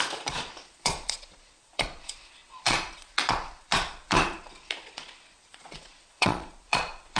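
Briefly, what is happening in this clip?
Carving axe hewing a greenwood spoon blank braced on a wooden chopping stump.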